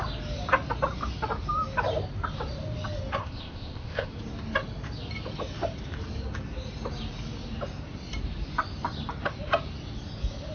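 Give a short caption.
Chickens clucking.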